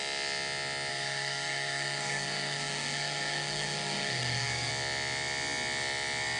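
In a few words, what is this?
dog clipper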